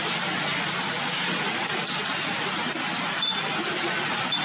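Outdoor ambience: a steady hiss with a few light ticks, and brief high chirps about three and a half and four and a half seconds in.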